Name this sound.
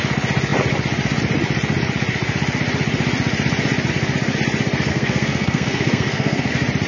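boat motor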